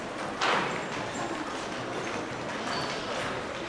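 Children's footsteps and shuffling on a stage as a group changes places, with one louder knock about half a second in.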